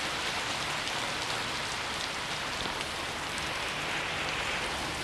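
Heavy rain pouring steadily onto a wet road and roadside vegetation, a continuous even hiss.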